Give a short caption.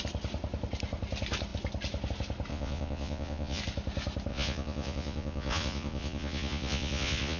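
A small engine running steadily at an even, fast putter throughout. Scattered sharp clicks and knocks sound over it.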